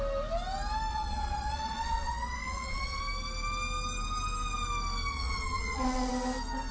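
Fire truck's siren winding up and then slowly winding down, with a second siren falling in pitch beneath it. Near the end, short blasts of the truck's air horn cut in.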